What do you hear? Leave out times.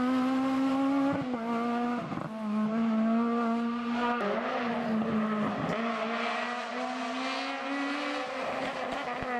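Small rally cars, a Renault Clio and a Peugeot 106, racing up a mountain hillclimb one after another: engines revving hard, the pitch climbing through each gear and dropping back at every shift and on lifting for the bends.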